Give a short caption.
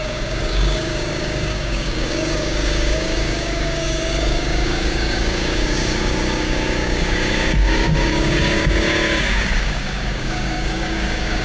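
Go-kart being driven hard around an indoor track, its motor's pitch climbing on the straights and dropping into the corners, over and over, with a steady low rumble underneath.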